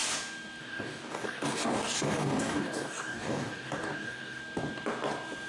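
Irregular knocks and clatter of metal tools being handled, loudest about two seconds in, with a few sharp clicks near the end. A faint steady high whine runs underneath.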